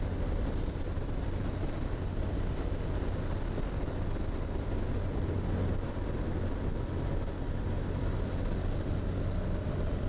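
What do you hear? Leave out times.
Motorcycle riding at steady speed, heard from a helmet-mounted camera: a steady low engine hum under heavy wind rush.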